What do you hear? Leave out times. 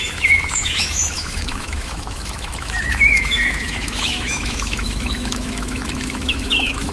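A thin stream of water pours from a miniature water pump's pipe into a small toy pond, running steadily.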